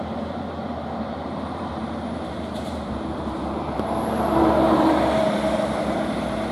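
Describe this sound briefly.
Diesel engine of a FAW JH6 tractor-trailer hauling cast iron, labouring uphill. It grows louder as the truck draws near and passes, with its engine pitch rising and falling and a thin high whine above the rumble.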